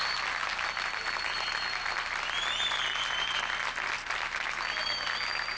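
Audience applauding, steady dense clapping with a few high whistles gliding over it.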